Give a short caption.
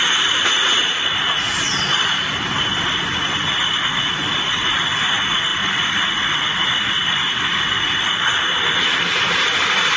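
Steady machinery noise from an automatic de-palletizer and glass-bottle conveyor line.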